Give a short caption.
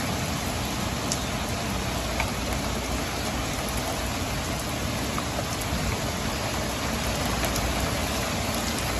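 Steady rain falling, an even continuous hiss of drops on the ground and surrounding surfaces.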